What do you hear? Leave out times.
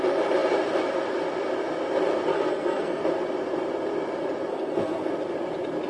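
Kettle full of water at a rolling boil: a steady bubbling rush that slowly fades.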